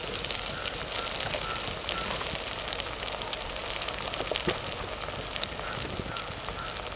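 Tomatoes, shallots, dried red chillies and curry leaves sizzling in hot oil in an aluminium kadai, a steady hiss with many fine crackles and spits.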